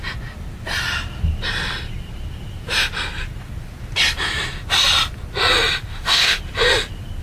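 A person gasping for breath: about ten sharp breaths, a second apart at first, then coming faster and louder from about three and a half seconds in.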